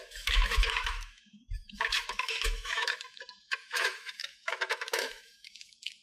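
Small plastic toy drink cans clattering and clinking against one another and the plastic tray as they are raked out of a toy vending machine and gathered by hand. The sound comes in four short rattling spells, with soft knocks as the cans drop.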